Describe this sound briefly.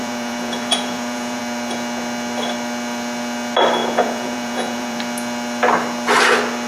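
A steady electrical hum, broken by a few short knocks and clinks as parts and a socket are handled at a bench arbor press to set a wheel-bearing race.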